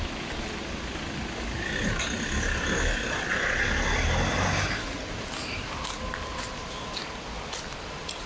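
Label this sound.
traffic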